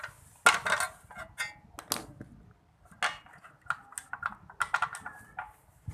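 Irregular clicks and light clatter of hand tools and motorcycle parts being handled on a tiled floor.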